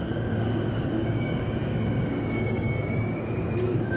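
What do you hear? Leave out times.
Running sound inside a Toei 10-300 series subway car moving between stations.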